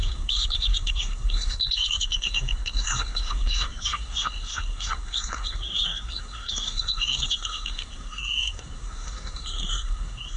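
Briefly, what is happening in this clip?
Bald eagles calling: repeated runs of high, staccato chittering and piping notes through the stretch.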